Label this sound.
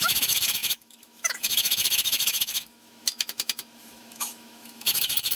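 hacksaw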